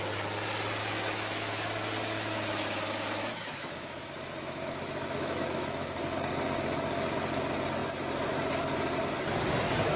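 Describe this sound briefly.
Farm tractor's diesel engine running steadily under load while pulling a sled, with an even, unchanging pitch.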